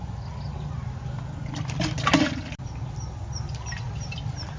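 Water splashing and sloshing, loudest in a burst about two seconds in, over a steady low rumble. A short run of faint high chirps repeats several times in the second half.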